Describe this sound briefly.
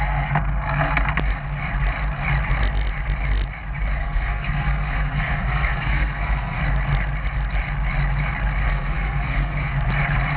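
Steady wind rush buffeting the microphone of a bike-mounted action camera while riding a road bike at speed.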